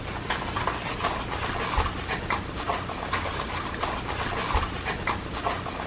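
Cat eating crunchies from a paper cup: a quick run of small eating noises, about two or three a second.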